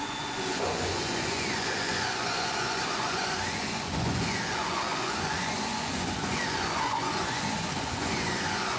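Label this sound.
cordless drill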